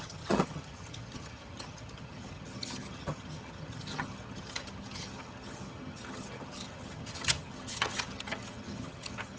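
Paper pages of a notebook being turned by hand: faint rustles and flicks, with a sharper flick shortly after the start and another about three-quarters of the way through.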